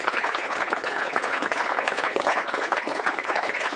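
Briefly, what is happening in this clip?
Audience applause.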